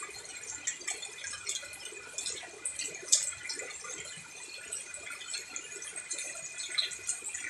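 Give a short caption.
Water dripping and pattering, as of rain dripping off leaves and eaves: dense, irregular drops with a steady high hum underneath.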